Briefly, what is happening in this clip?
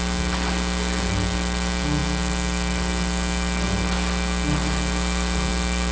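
Steady electrical mains hum on the recording.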